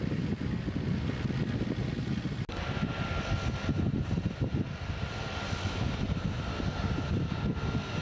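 Cirrus SR20's single piston engine and propeller running at taxi power. After a cut about two and a half seconds in, a Beechcraft King Air 200T's twin turboprops are heard taxiing, with a steady high turbine whine over the propeller noise.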